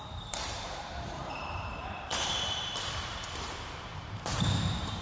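Badminton rally: rackets strike a shuttlecock three times, about two seconds apart, each hit sharp and echoing in a large hall. Short shoe squeaks on the wooden court follow the hits, and a low thump of a footfall comes with the last hit near the end.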